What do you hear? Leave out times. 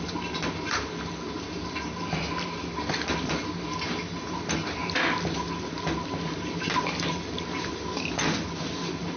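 Scattered clinks and knocks of ceramic dishes as a white bowl and plate are handled to serve the chutney.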